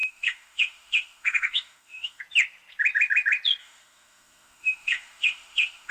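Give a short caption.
Songbird singing.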